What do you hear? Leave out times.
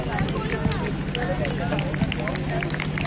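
Indistinct chatter of several people talking at once, over a steady low hum, with scattered sharp clicks throughout.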